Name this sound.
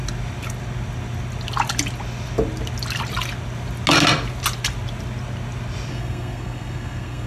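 dripping liquid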